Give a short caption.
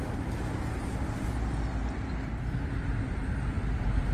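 Steady low rumble and hiss of background noise, with no distinct calls from the swans.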